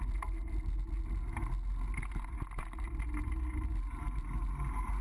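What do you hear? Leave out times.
Steady low rumble of wind and rolling noise from a bicycle ride, picked up by a GoPro camera, with scattered clicks and rattles throughout.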